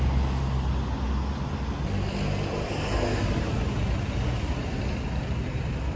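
Road traffic going by: a steady low rumble of cars, with one vehicle passing a little after two seconds in.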